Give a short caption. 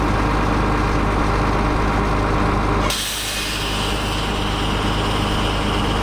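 Ten-wheel dump truck's diesel engine running steadily.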